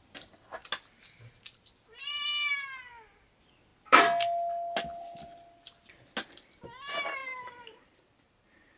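A cat meowing twice, two drawn-out meows about a second long whose pitch drops at the end. Between them comes one sharp metallic clank that rings on for about two seconds, with a few small clicks of dishes.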